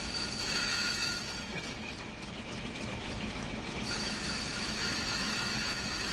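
Metal lathe running steadily, its headstock gears whirring, while a pointed tool bit cuts a groove into the spinning metal workpiece.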